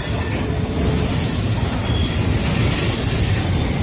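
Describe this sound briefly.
Freight car wheels squealing against the rails as a train rolls through the yard. Several high, steady squeal tones fade in and out over the low rumble of the moving cars.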